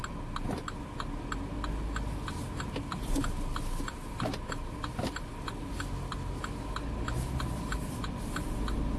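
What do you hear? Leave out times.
Mini Clubman heard from inside the cabin while driving.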